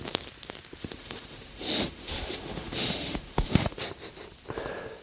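Footsteps crunching through snow on a forest slope, an irregular series of short crunches with clothing rustle between them.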